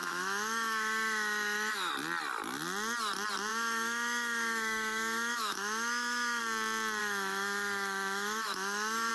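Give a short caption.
Stihl 070 two-stroke chainsaw running at full throttle, ripping lengthwise through a squared log.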